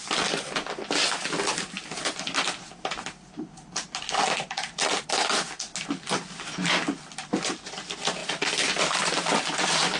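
Paper and packaging crinkling and rustling as a kit manual and its papers are handled and pulled out of the box, with many quick irregular crackles and clicks.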